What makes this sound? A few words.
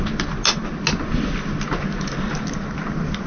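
rustling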